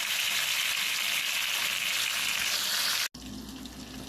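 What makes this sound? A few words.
frying fish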